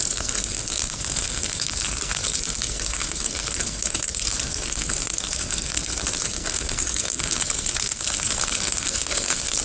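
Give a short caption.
Steady rain, a dense crackling patter of many fine drops that keeps on without a break.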